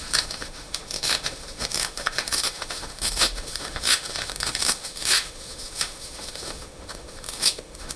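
Craft material torn into a strip by hand: irregular sharp rips and crackles, with crinkling as it is handled.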